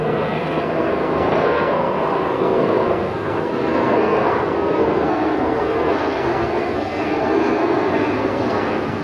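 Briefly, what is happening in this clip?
Twin-turbine helicopter engines and rotors running loudly.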